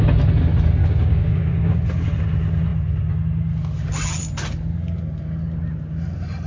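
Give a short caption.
A steady low engine hum that slowly fades.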